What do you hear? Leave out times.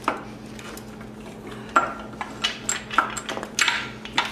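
Stock ignition coils on a Honda CB750 being worked loose and lifted out of the frame.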